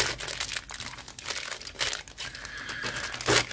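Clear plastic bag of spare scope-mount hardware crinkling as it is handled, in short faint rustles with a slightly louder one near the end.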